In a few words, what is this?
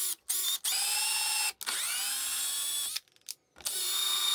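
cordless drill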